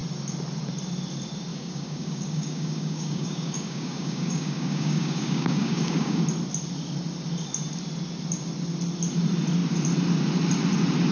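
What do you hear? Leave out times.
Crickets chirping steadily.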